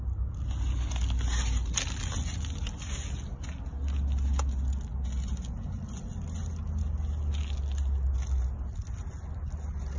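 Domestic tabby cat tearing and chewing grass close to the microphone: quick crunchy, crackling bites that keep going for most of the stretch, over a low steady rumble.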